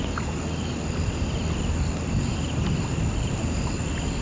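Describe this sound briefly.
Steady high-pitched drone of summer insects with a faster pulsing chirp beneath it, over the low rush of shallow river water.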